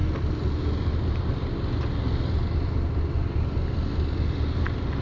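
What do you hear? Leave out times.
Fishing boat's engine running at a steady low rumble.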